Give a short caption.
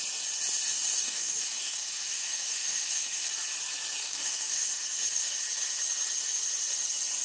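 Handheld high-speed rotary tool with a small grinding bit running along the groove of a steel cleaver blade: a steady high whine with grinding hiss.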